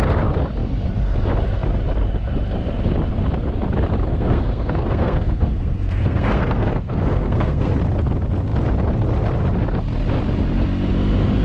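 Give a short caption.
Large adventure-touring motorcycle under way, its engine running steadily beneath wind rushing over the microphone.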